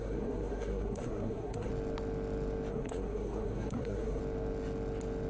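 Light clicks, about eight at irregular intervals, from the computer input used to draw letters on screen, over a steady faint hum.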